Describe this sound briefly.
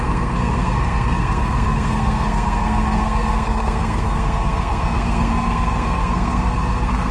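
Heavy dump truck's diesel engine running steadily while its hydraulic hoist lifts the tipper body to dump sand.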